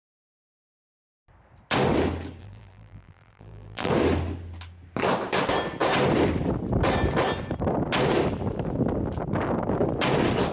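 Springfield Armory M1A semi-automatic rifle firing handloaded .308 Winchester rounds (150 gr Sierra boat-tail, 43.1 gr of IMR 4064), a five-shot group with shots about two seconds apart starting about one and a half seconds in. A metallic clanging and ringing follows the shots.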